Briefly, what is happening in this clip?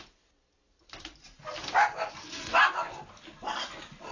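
Small dog barking.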